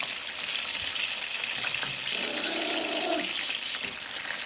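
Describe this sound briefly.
Lobster halves sizzling in hot oil in a frying pan on a gas stove, the meat still wet and spattering, with a couple of sharp utensil knocks.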